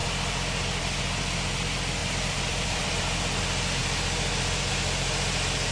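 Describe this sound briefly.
Heavy machine engine idling steadily, a low, even hum that never changes speed.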